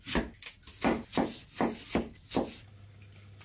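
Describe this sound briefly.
Cavalier King Charles Spaniel crunching a piece of raw apple.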